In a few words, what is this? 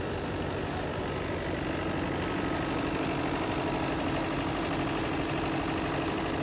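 tractor engine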